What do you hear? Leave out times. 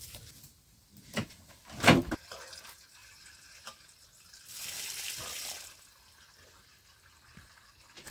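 Dry sticks and bamboo kindling being handled and a small wood fire on an open hearth crackling, with scattered snaps and clicks.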